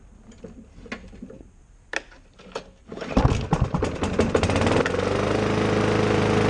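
4.5 hp Briggs & Stratton single-cylinder lawn mower engine, its cylinder primed with carburetor cleaner, pull-started. A few light clicks, then about three seconds in it catches with rapid sputtering firing and settles within two seconds into steady running.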